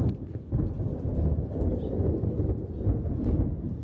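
Thunder rumbling, a long, low, uneven roll during a rainstorm.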